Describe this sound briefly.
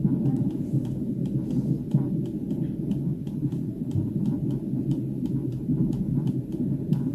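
Unborn baby's heartbeat picked up by the ultrasound Doppler transducer of a Sonicaid FM800 Encore fetal monitor and played through its speaker: a fast, steady whooshing pulse.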